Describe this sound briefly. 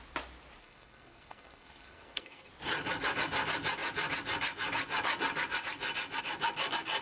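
A hand file stroking back and forth along the edge of an old steel axe head clamped in a vise, sharpening the blade. A few faint clicks come first.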